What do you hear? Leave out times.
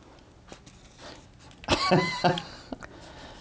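Pen drawing on paper, a faint light scratching.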